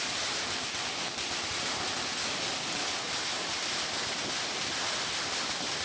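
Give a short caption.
A Mothers brand 2000-wala string of Sivakasi firecrackers going off.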